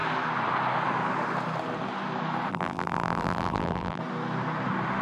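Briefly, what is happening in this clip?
Jet airliner engines running steadily, a loud even rush of noise with a low hum of steady tones beneath it.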